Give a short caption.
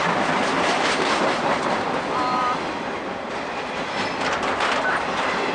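Freight cars of a passing mixed freight train rolling by close.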